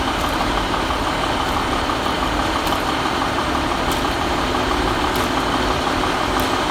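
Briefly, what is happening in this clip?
Class 150 Sprinter diesel multiple unit standing with its underfloor Cummins diesel engines idling: a steady hum.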